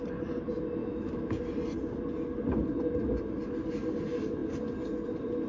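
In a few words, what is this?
train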